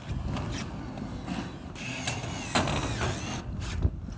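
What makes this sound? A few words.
cordless drill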